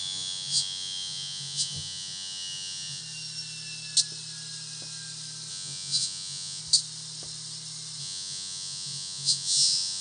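Diesel locomotive sound from an ESU LokSound decoder playing through the 10 mm speaker of an N scale Athearn SD70. A high whine slowly falls in pitch over a steady low hum, with sharp clicks every second or two and a burst of hiss near the end.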